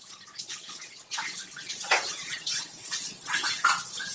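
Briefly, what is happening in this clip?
Water running from a kitchen tap.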